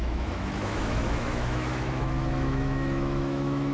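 Motorboat's outboard engine running at the water's edge with water noise, joined from about a second in by a steady low drone of several held tones.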